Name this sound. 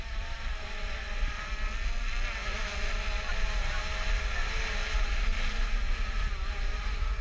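drone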